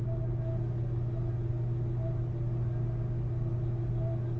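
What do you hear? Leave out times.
Steady low electrical hum with a faint hiss: the background noise of a desktop recording setup, with nothing else happening.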